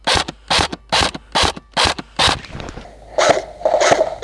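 Regular scraping and rustling, about two strokes a second, from an airsoft player moving over muddy ground with his kit. The strokes turn rougher and closer together near the end.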